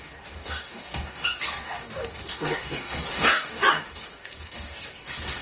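Shiba Inu dogs vocalizing through a pen fence: a whine that slides down in pitch about one and a half seconds in, then two short, loud yaps close together near the middle.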